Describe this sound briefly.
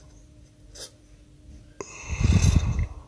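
Fingers and a fingernail rubbing and scraping on a small memory-module circuit board close to the microphone: faint scratching with a few small ticks.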